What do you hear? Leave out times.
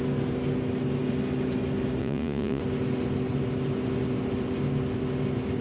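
Steady drone of a John Deere combine heard from inside its cab: the machine's engine and fans running at a constant speed, with a few unchanging hum tones over a low rumble.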